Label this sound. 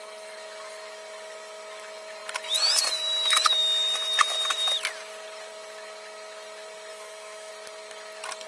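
scissors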